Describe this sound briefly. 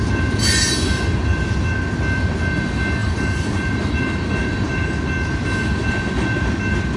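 Freight cars of a manifest train rolling steadily past: a constant low rumble of steel wheels on rail with clickety-clack, a steady high tone throughout, and a few brief high-pitched squeals or clanks scattered through.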